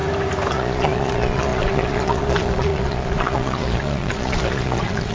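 A boat motor running steadily at an even pitch, with scattered short clicks and brief high chirps.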